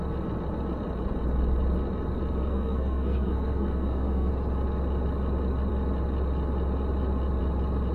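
Steady low rumble of a car driving along a road: engine and tyre noise heard from inside the cabin. It swells slightly about a second in.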